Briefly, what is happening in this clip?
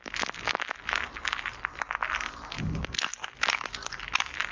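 Foam lather piled on a microphone, crackling and popping close up as it is squished by fingertips.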